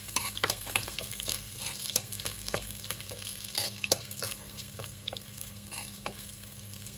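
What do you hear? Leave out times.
Minced garlic frying in a little oil in a wok: faint sizzling with scattered small clicks as a metal spoon stirs and scrapes it around the pan.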